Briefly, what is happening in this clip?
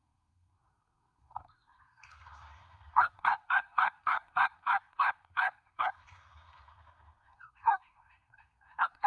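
Wild turkeys calling at close range.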